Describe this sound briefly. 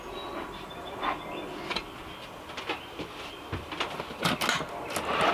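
Handling noises as batteries are loaded into a metal Bat-Safe battery box and plugged in: scattered sharp clicks and knocks from the lid, connectors and leads.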